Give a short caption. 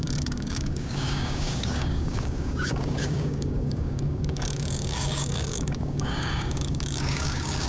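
Spinning reel being cranked steadily as a hooked striped bass is reeled in, a rasping gear whir over a low, continuous hum.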